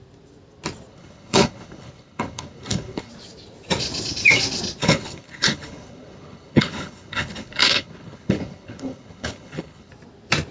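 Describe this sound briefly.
Metal hinge fittings and pine boards of a wooden laptop stand being handled and adjusted by hand: scattered small clicks and knocks.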